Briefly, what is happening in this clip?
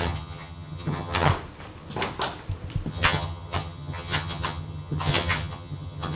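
Slow footsteps through a room.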